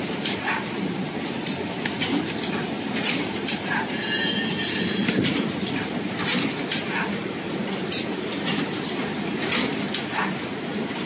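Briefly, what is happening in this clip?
Automatic rigid box making machine running: a steady mechanical rumble with frequent sharp clicks and clacks from its moving parts as it forms small boxes.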